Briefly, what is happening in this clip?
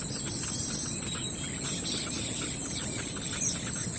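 Steady high-pitched insect drone, as from crickets, running throughout.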